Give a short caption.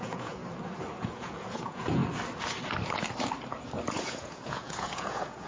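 Clothing rustling and scraping against a body-worn camera's microphone during a pat-down search, a dense run of irregular rubs and knocks.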